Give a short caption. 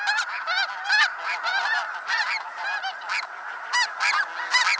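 A flock of snow geese honking: a constant din of many birds calling.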